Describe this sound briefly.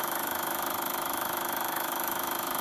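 Super 8 film projector running steadily, the even whir of its motor and film mechanism.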